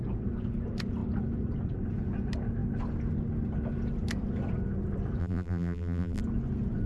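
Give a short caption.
Water lapping and slapping against the hull of a small aluminium boat drifting on choppy water, with scattered sharp slaps. A steady low hum runs underneath.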